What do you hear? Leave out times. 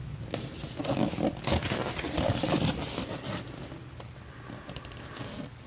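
A large card LP insert rustling and scraping as it is handled and turned over.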